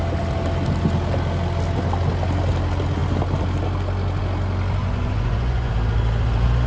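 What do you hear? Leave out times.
Kubota tractor's diesel engine running steadily.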